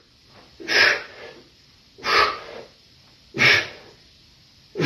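A man breathing out hard in time with barbell bench press reps: four short, forceful exhales, one roughly every second and a half.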